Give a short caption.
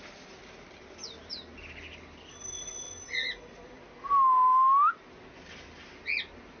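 Cockatiels whistling.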